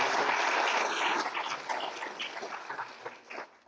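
Audience applauding, loudest at first, then thinning out to scattered claps as it dies away near the end.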